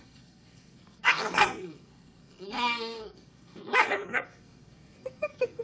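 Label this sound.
dog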